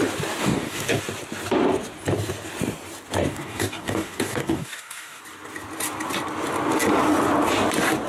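Hand work on a front-load washing machine being taken apart: a series of clicks and knocks from tools and metal and plastic parts, the loudest a sharp knock about one and a half seconds in. From about five and a half seconds in comes a longer rubbing, scraping sound.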